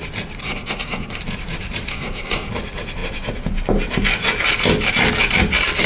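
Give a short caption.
Utility knife blade scraping and digging out loose, crumbly plaster that moisture has loosened from the wall beside a window. It comes in bouts of scratchy rasping with short pauses and a few sharp taps.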